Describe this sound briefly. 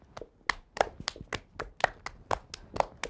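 Two people playing a hand-clapping game.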